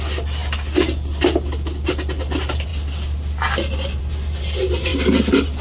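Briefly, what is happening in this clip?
Plastic clicks and knocks from a small electric food chopper's bowl and lid being handled and taken apart, its motor off.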